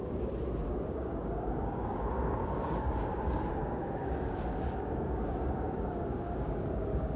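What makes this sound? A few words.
rumble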